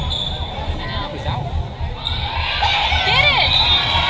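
Indoor volleyball rally: the ball is struck with sharp smacks a couple of times, and sneakers squeak on the hardwood gym floor near the end, over a chattering crowd in the bleachers.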